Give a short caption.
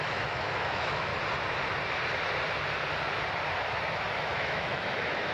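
Jet airliner engines running loud and steady.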